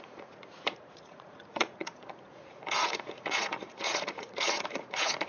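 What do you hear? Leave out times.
Socket ratchet clicking as it runs a 13 mm exhaust mounting bolt in snug: a few scattered clicks and taps.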